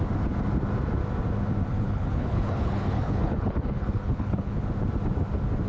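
Small motorboat's engine running at a steady cruising speed, a constant hum, with wind noise on the microphone as the boat moves.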